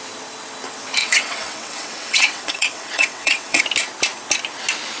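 A run of about a dozen sharp metallic clicks and knocks, roughly three or four a second, from hand tools working on the VR6 engine's bottom end during teardown. A couple of softer clicks come about a second in.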